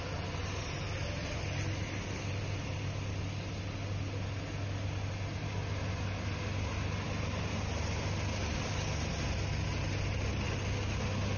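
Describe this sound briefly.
Diesel engine of a heavy cargo truck climbing a steep hill, a steady low drone that grows steadily louder as it approaches.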